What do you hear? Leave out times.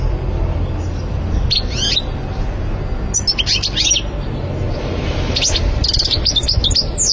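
European goldfinch singing: about five bursts of rapid, high twittering notes with short pauses between them.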